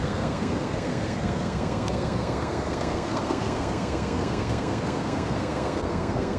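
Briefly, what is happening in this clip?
Steady rush of river water flowing over rocks.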